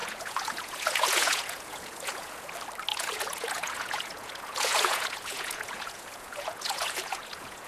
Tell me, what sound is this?
Gentle waves lapping against rocks on a lake in Eastern Washington.